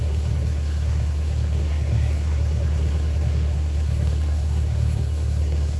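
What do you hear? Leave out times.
Light single-engine propeller plane's piston engine running steadily at low taxi power, heard from inside the cabin.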